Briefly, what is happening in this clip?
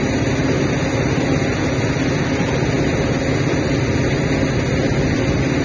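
Steady heavy-machinery drone from a JCB 3DX backhoe loader's diesel engine working, together with a stone-screening plant's conveyor running.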